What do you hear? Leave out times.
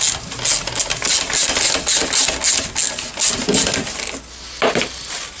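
Wera hand ratchet clicking in quick runs as it backs a nut off.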